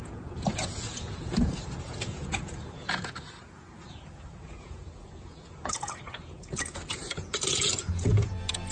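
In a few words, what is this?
water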